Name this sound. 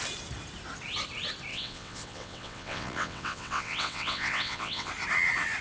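dog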